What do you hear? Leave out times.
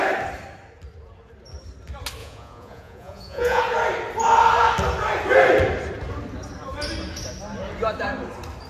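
Volleyball being hit with scattered sharp slaps, mixed with players' voices calling out, all echoing in a large gymnasium.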